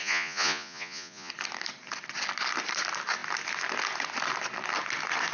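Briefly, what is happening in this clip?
Patterned brown paper gift wrapping being crumpled and torn open by hand: irregular crinkling and rustling in bursts with brief pauses and a few sharp rips.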